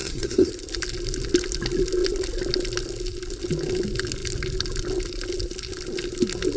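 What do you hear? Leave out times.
Moving water heard from below the surface: a muffled, steady wash with an unchanging low hum underneath and occasional low rumbles.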